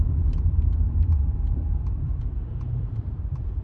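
Steady low rumble, with a few faint ticks scattered through it.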